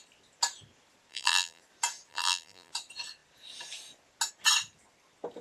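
Metal spoons clinking and scraping against ceramic plates and a bowl during a meal: about ten short, sharp, irregular clinks.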